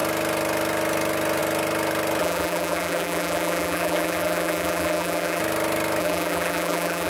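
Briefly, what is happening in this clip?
Small passenger boat's engine running steadily while under way, an unchanging drone with several held tones, heard from on board.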